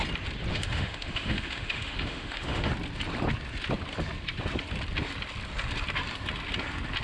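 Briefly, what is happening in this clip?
Wind buffeting the microphone of a camera riding along on a mountain bike, over the rolling noise of the tyres on the trail, with many small rattles and knocks as the bike goes over bumps.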